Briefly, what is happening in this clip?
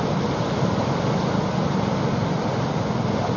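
Steady rumble of breaking surf mixed with the low drone of wooden fishing boats' engines as they come in through the waves.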